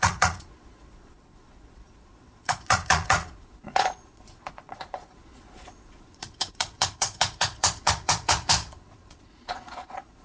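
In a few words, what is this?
hammer tapping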